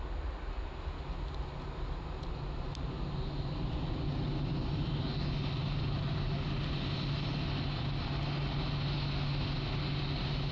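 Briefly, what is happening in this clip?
Boeing 737 airliner's jet engines running as it taxis and turns on the runway: a steady low hum with a high whine.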